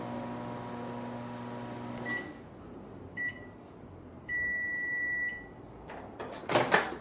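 A microwave oven runs with a steady hum that stops about two seconds in as the cycle ends. It gives two short beeps and then one longer beep of about a second. A few clicks follow as the door is released and swung open, and the sharp pop of the latch near seven seconds is the loudest sound.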